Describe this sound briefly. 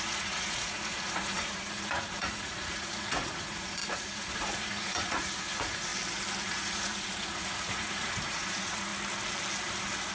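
Shrimp in coconut sauce sizzling steadily in a frying pan.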